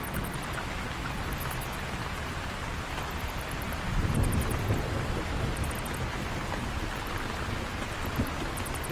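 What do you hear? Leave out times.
Steady rain.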